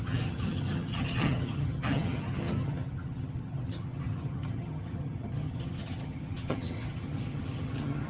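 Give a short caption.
A steady low mechanical hum, with scattered sharp clicks and knocks over it.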